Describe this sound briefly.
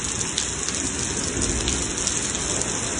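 Heavy rain falling steadily on wet pavement, a constant even wash of rainfall.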